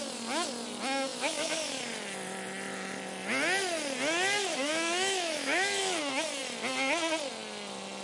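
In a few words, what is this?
tiller engine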